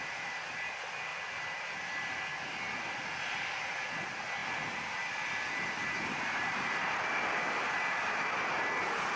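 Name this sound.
jet engine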